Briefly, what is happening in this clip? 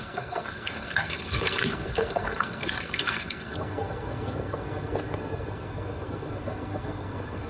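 Cooking sounds at a stove: scattered clinks and knocks of a metal pot and utensils.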